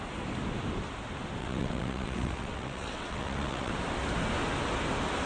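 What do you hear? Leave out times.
Steady city street ambience.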